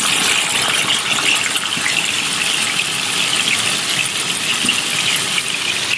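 Steady hissing sizzle of masala-coated fish steaks shallow-frying in oil.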